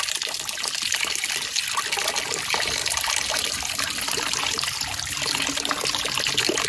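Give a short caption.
Mountain spring water trickling and pouring steadily, filling a bottle with drinking water.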